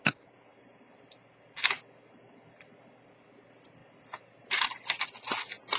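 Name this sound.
clicks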